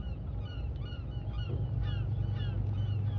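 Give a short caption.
Wind and surf noise.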